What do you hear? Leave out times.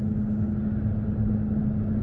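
Racing jet boat engines running flat out.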